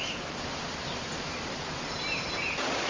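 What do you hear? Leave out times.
Steady rush of a mountain stream.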